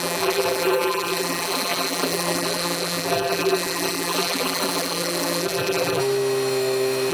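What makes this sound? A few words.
vacuum cleaner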